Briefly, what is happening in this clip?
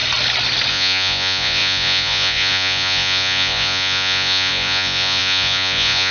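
Steady trickling and splashing of water from a backyard koi pond, with a steady low hum underneath.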